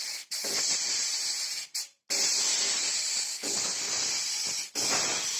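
Antari F-80Z fog machine blowing a jet of fog: a steady hiss, broken by a few brief gaps, that cuts off near the end.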